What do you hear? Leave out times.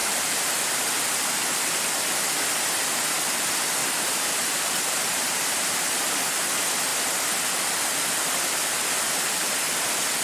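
Mountain stream below a karst spring cascading over boulders: a steady, dense rush of white water.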